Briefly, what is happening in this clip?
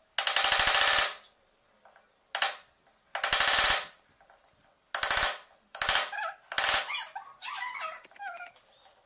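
Hammer striking a wood chisel to cut a lock mortise into the edge of a wooden door.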